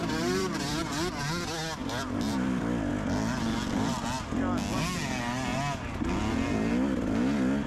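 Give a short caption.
2017 KTM 250 EXC two-stroke dirt bike engine being ridden hard, its pitch rising and falling continually as the throttle is opened and closed.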